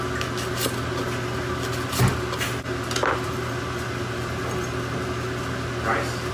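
A kitchen knife cutting through a shallot onto a hard cutting surface: a faint tap, then two sharp knocks about a second apart, over a steady low hum.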